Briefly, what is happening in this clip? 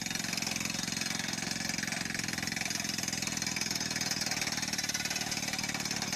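Crawler rock drill drilling into rock, running steadily and loudly without a break, with compressed air blowing the rock dust out of the hole.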